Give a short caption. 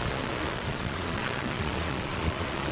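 Small ocean waves breaking and washing up a sand beach, with steady wind buffeting the microphone.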